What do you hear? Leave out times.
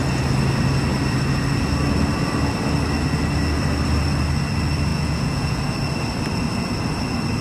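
Steady outdoor background noise: a low rumble under a steady high-pitched whine, unchanging throughout.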